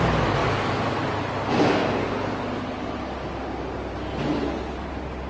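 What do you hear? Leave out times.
2015 Ford F-150's 3.5-litre V6 running, heard from the open engine bay.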